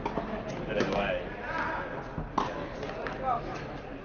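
Tennis racket striking the ball on a spin serve about a second in, followed by another sharp hit around two and a half seconds, with faint voices in the background.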